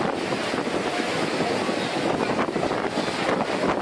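Storm wind and heavy rain: a loud, steady rush of noise, with wind buffeting the microphone.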